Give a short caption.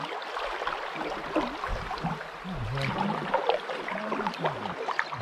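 River water rushing and splashing around an open canoe in a shallow riffle, with paddle strokes in the water.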